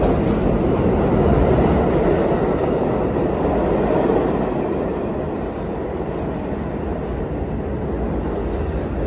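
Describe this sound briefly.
New York City subway train rumbling along the track through an underground station.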